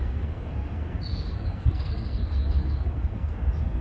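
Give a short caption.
Birds calling over a steady low rumble.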